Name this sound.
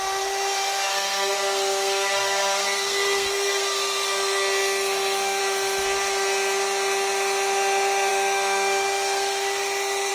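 router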